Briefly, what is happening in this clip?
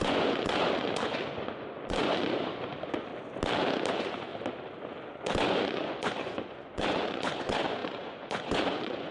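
A 25-shot, 25 mm consumer firework battery (cake) firing.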